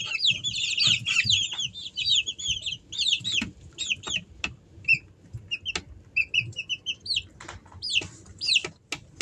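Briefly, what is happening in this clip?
Month-old Easter Egger chicks peeping.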